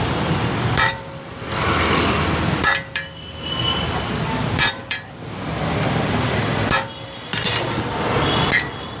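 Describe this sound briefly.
Hammer blows on steel at the anvil while forging tongs from square bar stock, each a sharp ringing strike.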